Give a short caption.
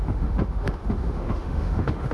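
Car cruising at highway speed: a steady low rumble of wind and road noise, with a few short clicks.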